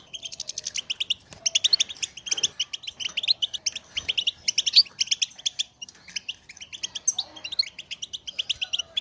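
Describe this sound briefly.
European goldfinch calling: rapid, continuous twittering chirps. These are the goldfinch's contact calls ('bitbita'), used to stimulate caged males to sing.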